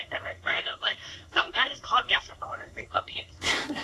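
A girl's voice talking quickly through a phone's speaker, then a short breathy laugh near the end.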